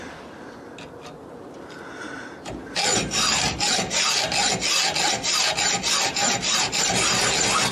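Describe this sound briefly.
Hand hacksaw cutting through a steel lathe parting blade. A few separate scrapes come first.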